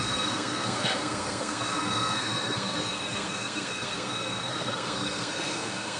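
Steady fan-like hiss from running workbench equipment, with a few faint, unchanging high-pitched whines over it.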